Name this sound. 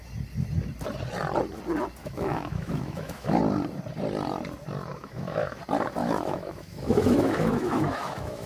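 lion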